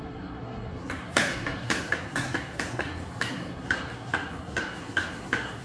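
A run of about fifteen sharp clicks, two to three a second and slightly uneven, from hand work on a folding electric bike; it begins about a second in.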